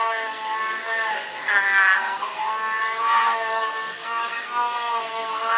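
Handheld rotary tool running with a burnishing bit against a leather edge. The motor whines steadily, and its pitch sags and recovers as the bit is pressed on the leather.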